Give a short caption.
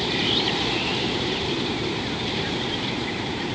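Outdoor bush ambience: small birds chirping and calling over a steady background rush.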